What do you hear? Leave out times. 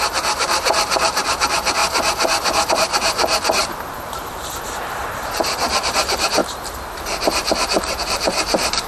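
Fiskars folding hand saw cutting through a log, with rapid, steady back-and-forth strokes of the blade rasping through the wood.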